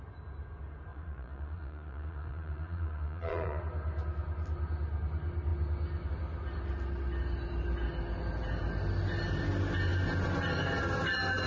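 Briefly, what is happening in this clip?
MARC commuter train's diesel locomotive approaching, its engine rumble growing steadily louder.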